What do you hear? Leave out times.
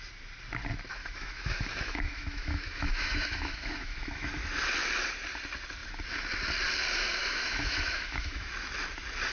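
Wind buffeting an action camera's microphone while riding downhill, with the hiss and scrape of edges sliding over hard-packed snow that swells and fades through turns.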